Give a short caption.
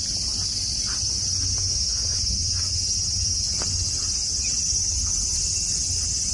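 A loud, steady chorus of summer cicadas, shrill and unbroken, over a low background hum. Scattered faint crunching clicks come from sika deer cropping and chewing lawn grass.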